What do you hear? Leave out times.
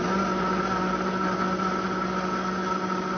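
High-speed countertop blender motor running, blending egg whites with gelatin and salt.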